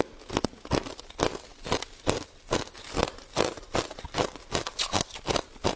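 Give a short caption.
Clear ice being bitten and chewed, picked up close by a clip-on microphone.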